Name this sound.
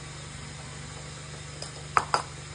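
spoon and bowl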